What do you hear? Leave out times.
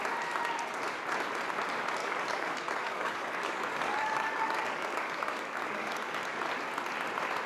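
A large crowd applauding steadily.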